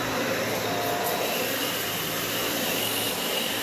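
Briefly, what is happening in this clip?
Bagless upright ball vacuum cleaner running steadily while pushed over carpet, with a few faint ticks.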